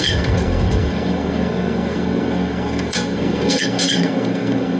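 A single light clink of glass teaware about three seconds in, then two short sniffs, over a steady low room hum.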